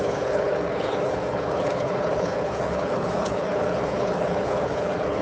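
A steady mechanical drone, engine-like, with a few faint light clicks.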